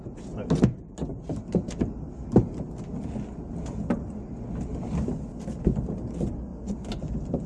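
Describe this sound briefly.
Handling noise from raising a prop tiki hut's roof onto its poles: scattered knocks and clatter over a low rumble.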